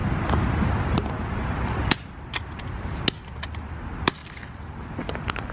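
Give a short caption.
Sharp cracks of a hammer striking a Samsung Galaxy Grand Prime smartphone lying on asphalt, about five blows spaced irregularly, over a steady low rumble.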